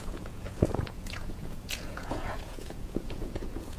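Close-miked chewing of a mouthful of soft cream cake: a string of short wet smacks and mouth clicks, over a steady low hum.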